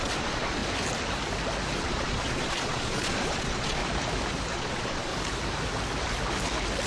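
Steady rushing of a river flowing past, with a few faint clicks about three seconds in.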